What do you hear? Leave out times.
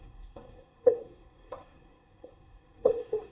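Enamel pot and wooden spoon knocking against a dish as stewed fruit is tipped and scraped out: a string of separate knocks and clinks, some with a short ring.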